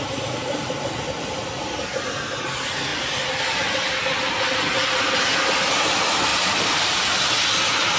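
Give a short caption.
Metro single-disc rotary floor scrubber running with a soft bristle brush on wet, foamy carpet: a steady motor hum under the hiss of the brush scrubbing the pile.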